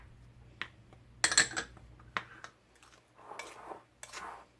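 Spoon stirring flour in a ceramic plate: a few sharp clinks against the plate in the first half, then softer scraping swishes through the flour.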